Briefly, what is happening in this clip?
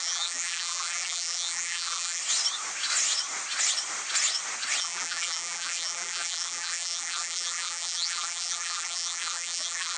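Can of compressed air hissing steadily into a simple syringe-piston oscillating air engine, which clicks in a fast, even rhythm as it turns a CD flywheel on a DVD drive motor.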